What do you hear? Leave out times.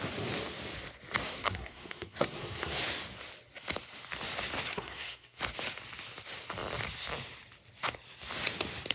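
Hands squeezing, rubbing and handling foam squishy toys against a fabric bedspread: soft, irregular crackling and rustling.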